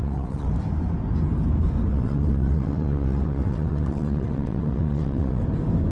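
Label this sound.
car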